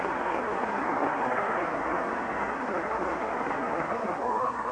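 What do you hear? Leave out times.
Theatre audience applauding steadily.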